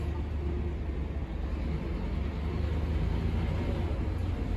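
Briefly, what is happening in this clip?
Scania K230UB bus's rear-mounted DC9 five-cylinder diesel engine heard from inside the passenger cabin while riding: a steady low drone, with the engine note rising and falling several times.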